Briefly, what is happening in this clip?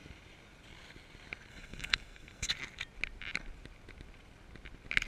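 Skis scraping and sliding over packed snow.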